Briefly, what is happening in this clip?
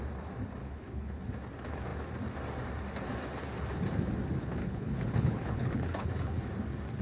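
Heavy rain falling on a car as it drives, over a steady low hum from the vehicle.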